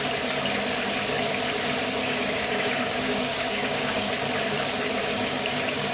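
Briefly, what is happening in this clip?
Steady, unchanging rush of running water, with no bird calls standing out.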